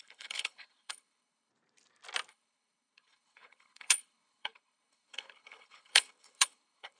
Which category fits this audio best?
Sound effects > Other mechanisms, engines, machines